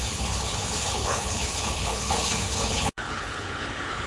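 Steady low rumble and hiss of a car cabin on the move. It cuts out abruptly for an instant about three seconds in and resumes a little quieter.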